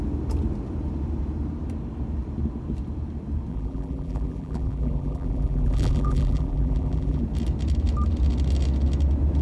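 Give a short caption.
Mitsubishi Debonair being driven, a steady low engine and road rumble.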